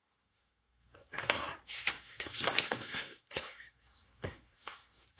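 Hand squeezing and kneading sticky almond-flour, cheese and egg dough in a plastic bowl: irregular squelches and rustles, starting about a second in.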